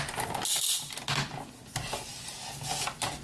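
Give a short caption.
Parts of a large transformable Dinobot robot figure clicking and clacking irregularly as it is handled and its panels and joints are pushed into place, with a few brief rubbing scrapes.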